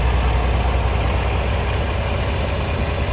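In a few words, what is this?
truck engine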